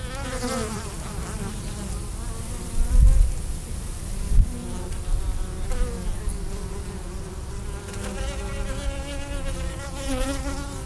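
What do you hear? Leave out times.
Honey bees buzzing close by at the hive entrance, several at once, their pitch rising and falling as they fly in and out.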